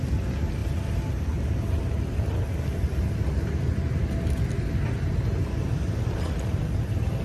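Steady low rumble of a moving vehicle, heard from inside it.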